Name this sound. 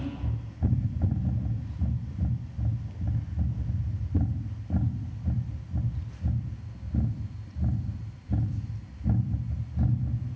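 heartbeat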